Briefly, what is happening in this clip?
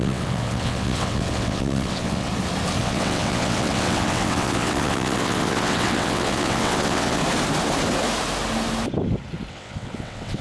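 Toyota Hilux pickups driving slowly through a flooded ford. Their engines run steadily under the rush of water pushed aside by the wheels.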